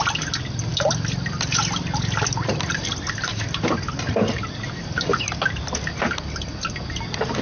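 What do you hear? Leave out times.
Water trickling and pouring steadily over leafy greens in a plastic colander.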